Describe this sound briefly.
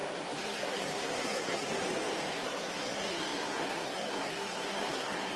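Sebo Airbelt C3 Power bagged cylinder vacuum cleaner running steadily as its floor nozzle is pushed back and forth over carpet: a loud, even rush of air with a faint high whine.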